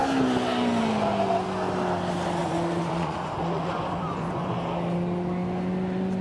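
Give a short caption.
Several car engines running on a race circuit, heard from trackside as a continuous mix of engine notes that rise and fall as the cars accelerate and slow.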